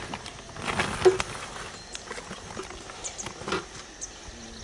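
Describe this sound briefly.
A rooster crowing, with rustling and crinkling of a plastic bag.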